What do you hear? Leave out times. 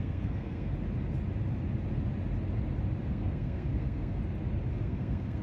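Steady cabin noise inside an Airbus A320 airliner in flight: a deep, even rush of engines and airflow that does not change.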